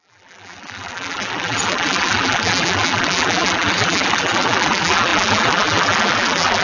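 A steady hiss of rain and running river water. It fades in over about two seconds after a brief silence near the start.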